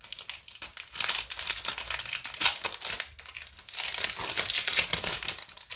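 A chocolate bar being unwrapped: the wrapper crinkling and tearing in a quick, irregular run of crackles.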